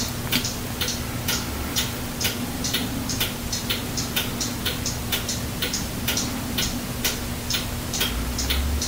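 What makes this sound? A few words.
ticking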